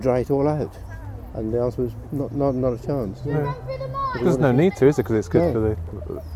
Walk Three: Wet part of the valley
Plymouth, UK, 4 October 2010